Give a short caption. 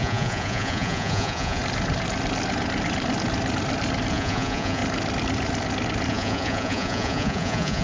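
Boat engine idling steadily while the boat moves ahead at slow speed.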